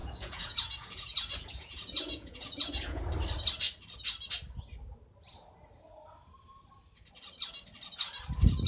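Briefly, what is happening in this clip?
Zebra finches chirping and chattering in quick bursts of high notes, with wings fluttering now and then.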